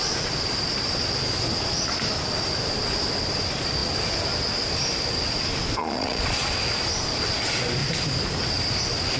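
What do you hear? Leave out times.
A steady, high-pitched insect drone in forest undergrowth.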